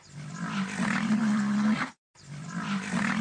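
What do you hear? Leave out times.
Animal calls.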